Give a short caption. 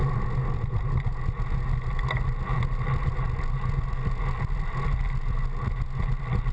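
Steady wind rush and road rumble picked up by a handlebar-mounted GoPro on a moving bicycle, mostly a low, even rumble with no let-up.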